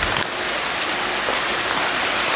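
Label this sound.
stream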